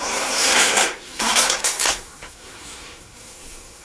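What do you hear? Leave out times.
Small plastic and metal kit parts clicking and clattering on a tabletop as they are picked up and moved.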